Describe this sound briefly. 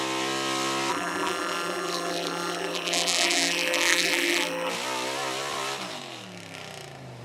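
Pulling pickup truck's engine revving hard under load as it drags a weight sled.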